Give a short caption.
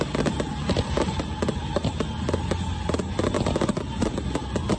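Fireworks display: a dense, rapid barrage of aerial shells launching and bursting, with overlapping bangs and crackle.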